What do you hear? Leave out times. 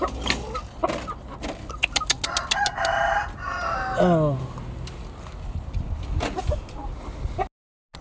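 Chickens being handled in a bamboo coop: a quick run of knocks and scuffling.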